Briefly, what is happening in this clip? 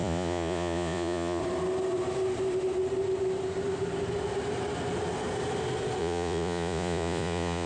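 JR 383 series limited express electric train pulling away from the platform and accelerating past.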